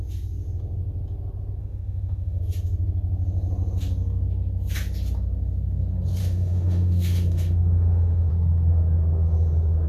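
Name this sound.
rumble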